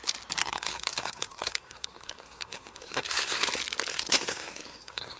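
Plastic and foil food wrappers crinkling and rustling as ration-pack items are handled and sorted, with a quieter spell in the middle.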